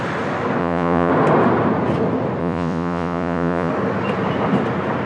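Coach bus engine idling at a stop: a steady running noise that swells briefly about a second in.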